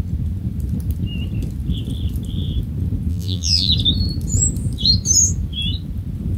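Small birds singing: a few short chirps, then a quicker phrase of rising and falling notes. Under them runs a low steady rumble, with a few faint crackles from a campfire.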